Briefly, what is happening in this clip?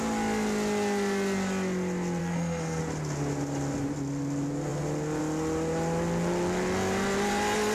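Ford Pinto vintage race car's four-cylinder engine heard from inside the cockpit under racing load, holding steady high revs.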